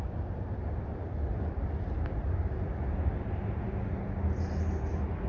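Steady low outdoor rumble, with a brief faint high chirp about four seconds in.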